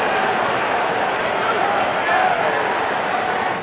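Ballpark crowd murmur with scattered distant voices, dropping to a quieter murmur near the end.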